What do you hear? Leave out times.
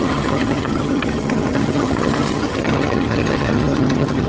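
Mountain bike ridden down a dirt jump trail: tyres rolling and rattling over the dirt, with a steady buzz throughout and a few sharp knocks from landings and bumps.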